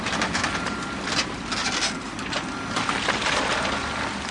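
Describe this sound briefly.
Heavy wheel loader working earth and rock: its diesel engine running under a dense clatter of dirt and stones.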